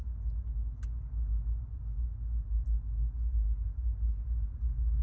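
Steady low rumble of a car idling, heard from inside its cabin, with a few faint mouth clicks from eating.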